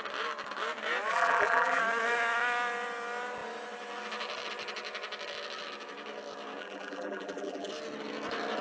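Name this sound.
snowmobile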